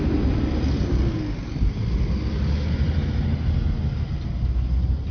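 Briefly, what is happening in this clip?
A passing motor vehicle.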